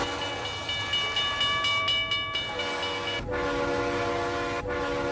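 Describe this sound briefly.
Toy train locomotive's sound-system horn blowing in long, steady chord blasts over a low running rumble.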